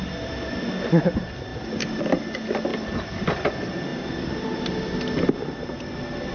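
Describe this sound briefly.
Electric go-kart driven hard, heard from onboard: the electric motor whines.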